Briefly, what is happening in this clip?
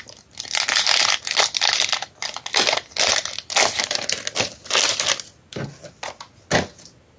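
Foil wrapper of a Yu-Gi-Oh booster pack crinkling and being torn open by hand.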